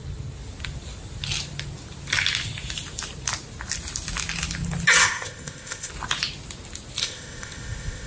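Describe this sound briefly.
Scattered sticky clicks and crackles of wet slime and glue being worked by hand in a glass bowl, as glue is squeezed from plastic piping bags and a fingertip drags through the swirls.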